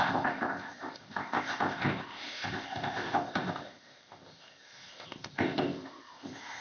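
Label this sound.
wooden crate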